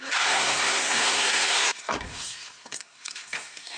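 A steady rushing noise for about a second and a half that cuts off suddenly, then a single low thud of a car door shutting, followed by faint clicks and rustling.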